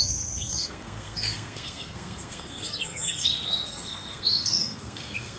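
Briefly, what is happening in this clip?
Birds chirping and calling.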